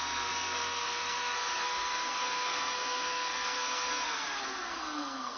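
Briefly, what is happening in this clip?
WEN benchtop drill press motor switched on, rising quickly to speed and running with a steady whine while the bit bores into a piece of wood held in the vise.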